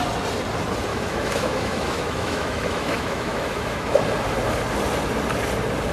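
Canal water sloshing and lapping against the stone quayside and wooden mooring poles, a steady wash of water noise with a low rumble under it. A single brief sharp thump stands out about three and a half seconds in.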